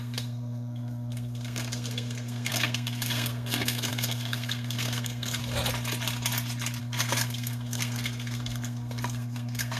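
Steady low electrical hum from the High Speed machine's sound system, with irregular crinkling and rustling handling noises over it.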